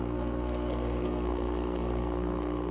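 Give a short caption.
Home espresso machine's electric pump humming steadily while pushing water through the coffee to brew a shot.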